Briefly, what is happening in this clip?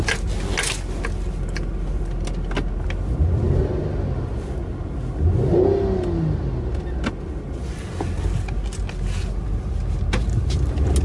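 Chrysler 300 driving, its engine and road noise heard as a steady low rumble inside the cabin.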